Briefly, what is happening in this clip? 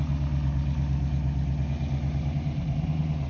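Ford GT40 replica's 427 Cobra V8 running at a low, pulsing idle as the car pulls slowly away, with no hard revving.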